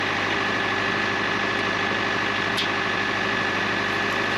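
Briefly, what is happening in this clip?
John Deere 4066R compact tractor's diesel engine idling steadily.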